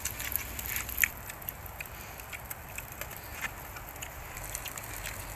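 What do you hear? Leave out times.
Eating noises: scattered small clicks and smacks of people chewing rice and chicken with their mouths close to the microphone, mixed with the crinkle of the leaves the food is wrapped in.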